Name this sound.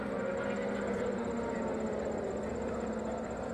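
motorcycle engines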